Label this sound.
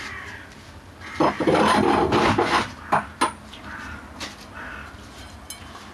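clatter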